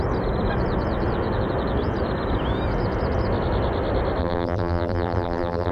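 Boeing 777-200ER on final approach with its Rolls-Royce Trent engines, a steady jet noise. Over it a small bird sings in rapid runs of high, quick chirps.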